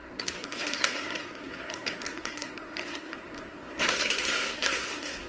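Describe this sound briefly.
Kitchen handling noises.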